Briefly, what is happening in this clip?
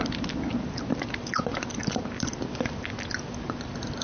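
Close-miked eating sounds: wet chewing and sharp mouth clicks.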